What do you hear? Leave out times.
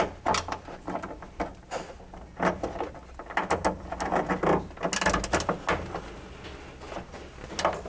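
Ratchet wrench with a 10 mm socket on an extension tightening bolts: short runs of quick clicks from the ratchet, repeated several times with brief pauses.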